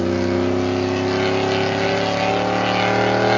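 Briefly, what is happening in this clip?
2014 GMC Sierra's 5.3-litre V8 running through long-tube headers and a Borla ATAK exhaust, with a steady drone whose pitch climbs slowly.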